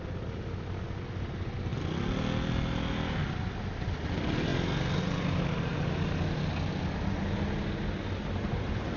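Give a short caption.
Motor vehicle engines running, a steady hum.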